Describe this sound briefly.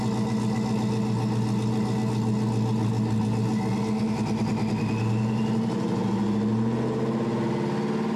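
Supercharged 5.3-litre V8 of a Chevrolet Silverado running under load on a chassis dyno.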